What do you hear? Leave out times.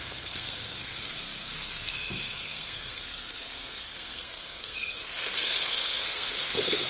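Tomato paste hitting hot oil in an aluminium pot and sizzling hard: a loud hiss that fades slowly.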